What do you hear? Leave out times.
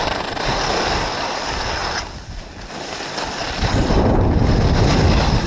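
Skis scraping over hard-packed, tracked-up snow with wind rumbling on the microphone.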